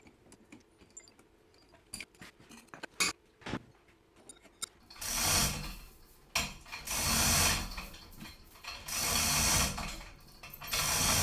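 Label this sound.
chain hoist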